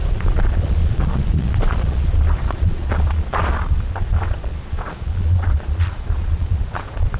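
Footsteps crunching on a gravel path at walking pace, a short crunch about every half second, over a steady low rumble.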